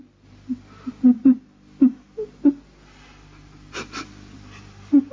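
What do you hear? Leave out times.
Women sobbing and whimpering in short, broken catches of breath.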